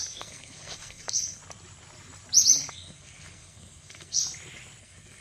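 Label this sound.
bird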